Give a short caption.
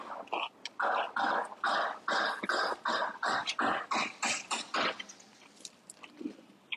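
A person chewing a sandwich close to the microphone.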